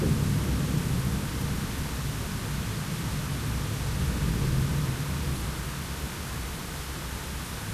Distant Thunder
Stereo recording in a farm on iPhone SE with Zoom iQ5 and HandyRec. App.
ambience, farm, field-recording, hong-kong, nature, thunder